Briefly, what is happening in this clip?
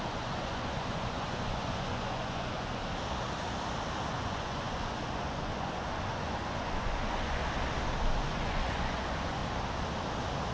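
Steady wash of Lake Michigan surf breaking along the shore and jetty.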